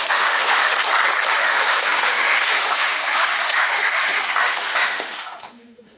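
An audience applauding in a hall: steady clapping that starts all at once, holds for about five seconds, then fades away.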